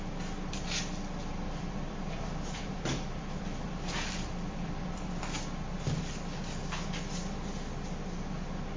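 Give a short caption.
Handling and trimming of a piece of foam board with a utility knife: brief, scattered scratchy strokes and tool clatter.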